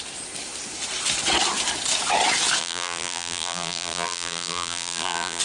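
Two dogs play-fighting: a tan dog and a beagle puppy scuffle and paw about in dry leaf litter, with brief dog vocal noises among the scuffling. The loudest sound comes about two seconds in.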